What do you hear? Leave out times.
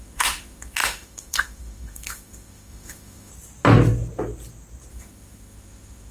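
Clear slime being worked out of its plastic container and into a glass bowl.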